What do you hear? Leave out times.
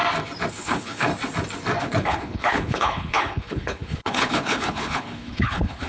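Hand-held wooden frame saw cutting through a curved piece of wood, with repeated back-and-forth strokes of the blade rasping in the kerf.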